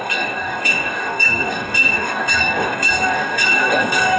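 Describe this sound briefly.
Freight train led by two EMD GP38-2 diesel locomotives approaching and passing close by.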